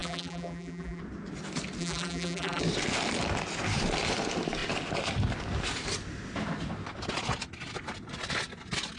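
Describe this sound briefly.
Kitchen food-preparation handling sounds: crinkling and rustling, with scattered small knocks and clicks.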